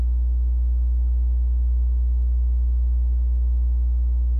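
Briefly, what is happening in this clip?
Steady electrical mains hum, a loud low buzz with a row of higher overtones, unchanging throughout.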